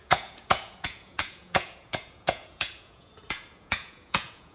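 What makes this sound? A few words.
hammer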